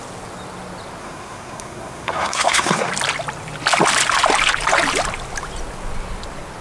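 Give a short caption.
A hooked trout thrashing and splashing at the water's surface as it is played in close to shore.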